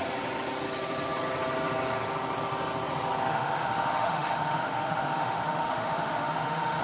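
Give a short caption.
Kindt-Collins Master 30-inch disc sander running, its motor and large abrasive disc giving a steady hum made of several held tones.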